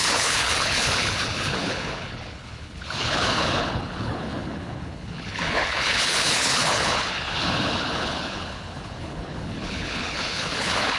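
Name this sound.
ocean waves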